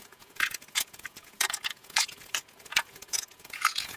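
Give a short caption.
Constant irregular clatter of tools and wooden holders being lifted off a French cleat wall and put down: many quick knocks, clicks and rattles of wood and metal.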